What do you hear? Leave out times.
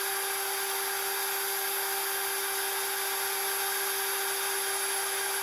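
CNC lathe spindle running at a steady speed with a constant high whine and hiss.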